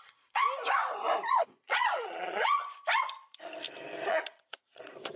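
Small dog alarm-barking in a run of drawn-out barks that rise and fall in pitch, at a person it does not recognise in heavy face paint.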